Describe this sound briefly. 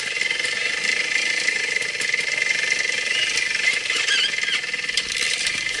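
Trial motorcycle engine running steadily while the bike is ridden slowly through a wooded section.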